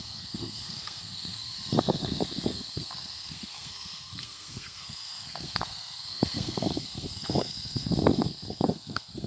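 Small quadcopter drone's propellers giving a steady high-pitched whine that wavers in pitch, under loud irregular gusts of wind buffeting the microphone.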